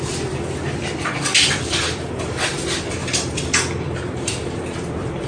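Puppies moving about at play, one tugging a blanket: scattered light clicks and rustles over a steady low hum.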